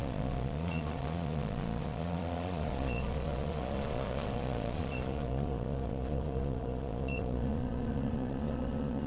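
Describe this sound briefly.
Ride-on miniature locomotive with hydraulic drive.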